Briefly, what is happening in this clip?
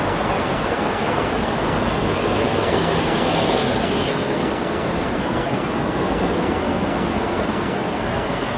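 Steady street traffic noise: an even rush from idling and passing vehicles.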